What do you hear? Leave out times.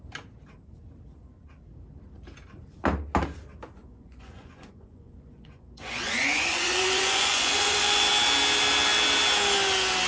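Flex-shaft rotary tool (Dremel-type) running a small buffing wheel against steel pliers.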